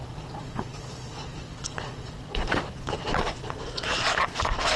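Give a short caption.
Close knocks, scuffs and rustling as an English Mastiff puppy climbs up and noses at the camera.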